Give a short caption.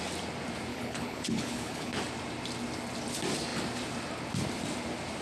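Several sharp knocks and taps at irregular intervals over a low steady background noise.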